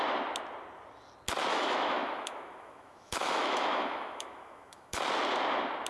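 Suppressed VZ 61 Skorpion semi-automatic pistol in .380 firing four single shots about two seconds apart, each followed by a long fading echo.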